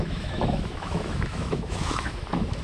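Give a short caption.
Wind buffeting the microphone aboard a small bass boat on choppy water, with irregular small knocks and slaps of water against the hull.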